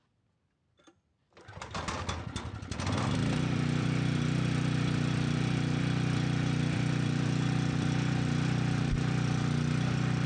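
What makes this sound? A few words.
generator engine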